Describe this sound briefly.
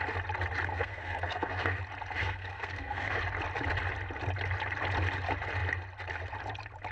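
Water sloshing and splashing around a stand-up paddleboard close to the microphone, with a low rumble underneath.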